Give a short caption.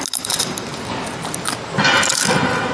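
A potato chip bitten and chewed right at the ear of a binaural dummy-head microphone.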